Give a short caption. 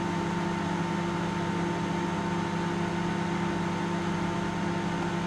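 Onida Black Beauty convection microwave oven running on high power.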